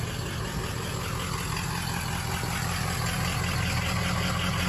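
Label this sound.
diesel engine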